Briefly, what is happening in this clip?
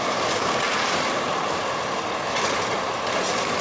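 Peterbilt 520 garbage truck with a Heil STARR side-loader body, its engine running as it drives and pulls up to the curb, with a hiss of air brakes.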